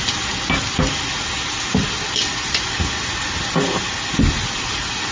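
Ground beef and onion sizzling steadily in a skillet, with a few light clicks and taps of utensils, the loudest a little over two seconds in.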